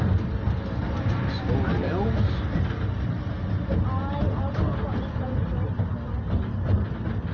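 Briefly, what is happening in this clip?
Miniature railway coach running along its track, heard from on board: a steady rumble from the wheels and running gear, with constant rapid clicking and rattling of the carriage.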